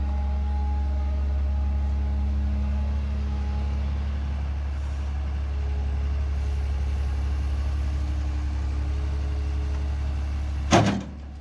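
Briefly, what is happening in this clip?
Diesel engine of a Caterpillar M318C wheeled excavator running steadily with a deep hum.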